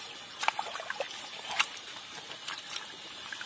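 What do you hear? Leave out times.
Bare hands scooping and squelching wet mud in shallow muddy water.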